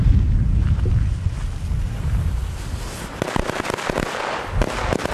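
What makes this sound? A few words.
firecracker string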